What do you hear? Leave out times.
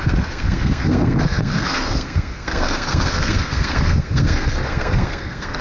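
Trek Slash full-suspension mountain bike riding fast down a dirt trail: tyres rolling over the ground and the bike rattling and knocking over bumps, with wind buffeting the action camera's microphone.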